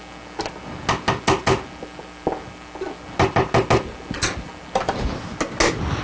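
A spoon knocking and tapping against a plastic tub and mixing bowl as canned pumpkin is scraped out into the bowl: about a dozen sharp, irregular knocks, some in quick runs of three or four.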